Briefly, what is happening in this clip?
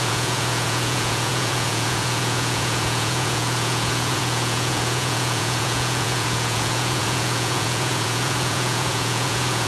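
UL Power UL520iS fuel-injected aircraft engine running steadily on a ground break-in run, turning a wooden pusher propeller, with a strong low drone and a hiss of prop wash. Engine speed holds steady with no change.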